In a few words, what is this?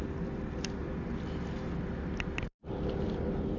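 machinery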